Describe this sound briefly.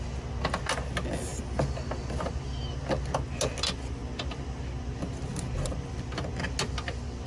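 Scattered light clicks and taps of hand work around a truck's battery terminal and its plastic cover, over a steady low hum.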